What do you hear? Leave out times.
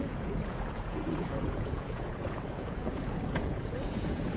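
Wind buffeting the microphone and water rushing along the hull of an Impulse 26 sailboat under sail, a steady noise.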